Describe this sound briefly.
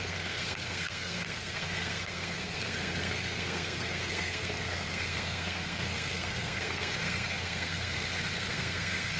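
Battery-powered TrackMaster toy train motors whirring and rattling along plastic track.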